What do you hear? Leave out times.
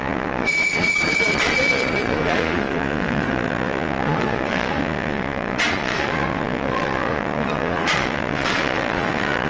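Factory chain conveyor with large spoked gear wheels running, a steady dense clatter and rattle with frequent sharp knocks.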